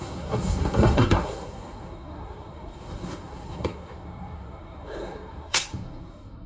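A stuffed grappling dummy slammed head-first onto a mattress in a powerbomb, with the wrestler dropping down with it: a cluster of heavy, dull thuds about a second in. Softer knocks and fabric rustling follow, and a single sharp click comes near the end.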